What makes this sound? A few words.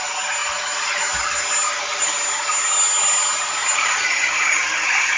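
angle grinder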